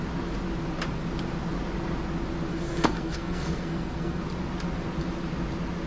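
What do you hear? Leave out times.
Scattered light clicks and taps from a test light probe and door wiring connector being handled, over a steady low hum.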